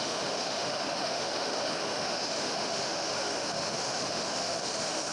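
Victor Falls, a waterfall on Terrace Falls Creek, running: a steady, even rush and hiss of falling water.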